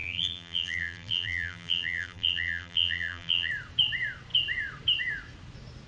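A songbird singing: one rising whistle, then a two-note phrase, a short high note and a falling slur, repeated about nine times at roughly two a second.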